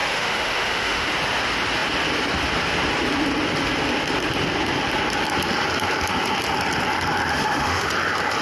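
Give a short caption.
O-gauge MTH Big Boy model steam locomotive hauling a long freight train on three-rail track.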